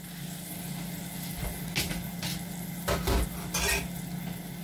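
A few short metallic clinks and knocks of a metal skimmer ladle against an aluminium wok, about two, three and four seconds in, the one near three seconds the loudest. A faint steady hum runs underneath.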